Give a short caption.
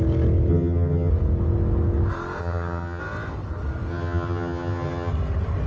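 Porsche Cayenne Turbo GT's 4.0-litre twin-turbo V8 accelerating hard through the gears, the engine note rising in each gear and dropping back at every upshift, over several runs.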